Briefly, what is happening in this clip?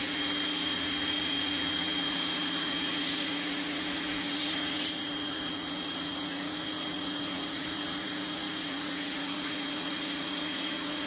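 WAP Ousada Plus 2200 electric pressure washer running steadily, its pump motor humming with a steady tone under the hiss of the straight jet blasting moss off a painted wall. A few brief louder bursts of spray come and go.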